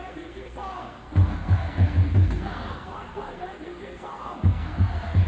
Protest, Speech and the crowd shouting, (Sound and Taiwan -Taiwan SoundMap project/SoundMap20121129-3), Binaural recordings, Sony PCM D50 + Soundman OKM II